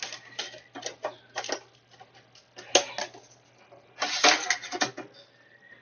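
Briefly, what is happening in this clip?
Several short bursts of plastic clicking and rattling from a DVD and its case being handled and the disc being loaded into a computer's disc drive.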